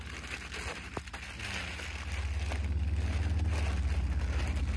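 Portable propane cooktop burner running on high under a pan of vegetable oil: a steady low rumble of flame with light crackling.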